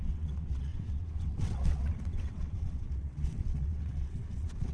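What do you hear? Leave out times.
Steady low road rumble of a car driving, heard from inside the cabin.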